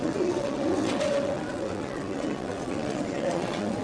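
Spectators chattering in the grandstand: a steady murmur of many voices with no clear words.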